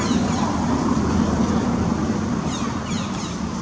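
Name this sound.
animal call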